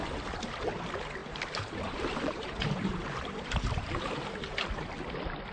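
Canoe being paddled: water splashing and dripping off the paddle blade in many small ticks over a steady hiss of moving water.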